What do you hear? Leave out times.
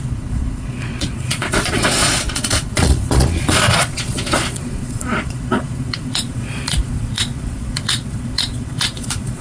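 Plastic miniature parts being snipped off a sprue and trimmed: a string of short sharp clicks at irregular intervals over a steady low hum.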